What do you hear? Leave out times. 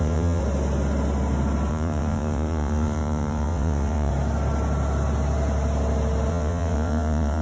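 CLAAS Dominator 98 combine harvester's diesel engine running steadily at idle, a deep, even hum with the machine's drives turning over.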